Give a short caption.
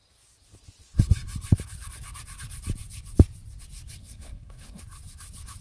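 Paper towel rubbed and scrubbed over a canvas on an easel, in two stretches with a short pause between, with a few sharp knocks along the way.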